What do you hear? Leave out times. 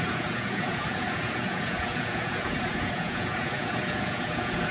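Steady low background hum with faint hiss, room tone with a few faint ticks.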